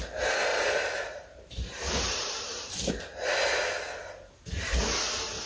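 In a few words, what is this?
breathing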